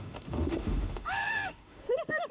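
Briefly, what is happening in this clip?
Scattered knocks and rustling of wet items being handled in a dumpster.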